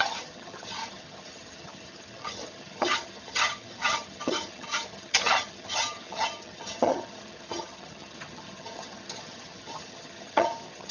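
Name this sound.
chopsticks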